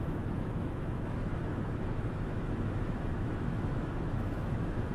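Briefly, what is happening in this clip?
Steady interior noise of a car cruising at highway speed: road and wind noise over a low engine drone.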